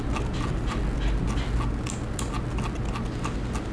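A series of faint, irregular clicks from a computer mouse's scroll wheel as a graph is zoomed out, over a low steady hum.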